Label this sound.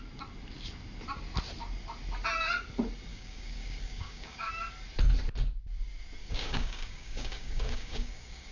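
animal call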